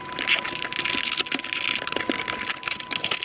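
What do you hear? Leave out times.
Thin plastic wrapping crinkling and tearing as it is cut and pulled off a cardboard box, in a dense run of irregular crackles.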